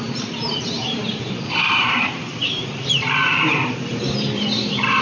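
Three bleats, each under half a second and about a second and a half apart, over faint bird chirps, played as a recorded soundscape in a museum exhibit of a pastoral grassland.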